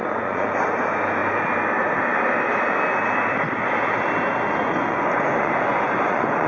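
Jet engine noise from a Boeing 777-300 rolling out on the runway after landing: a steady rushing noise with a faint high whine that slowly rises in pitch.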